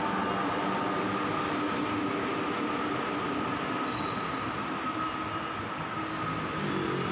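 Bombardier Innovia ART 200 light-rail train pulling away along an elevated guideway. Its linear induction motor drive gives a steady high whine and lower tones that drift in pitch, over a continuous rumble of wheels on rail.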